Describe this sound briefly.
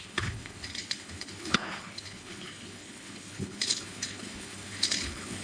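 Kitchen knife cutting a zucchini on a plastic cutting board.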